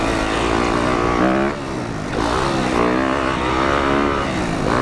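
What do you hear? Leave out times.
2015 Yamaha YZ250F's single-cylinder four-stroke engine being ridden, its pitch rising and falling again and again as the throttle is opened and closed and the gears change.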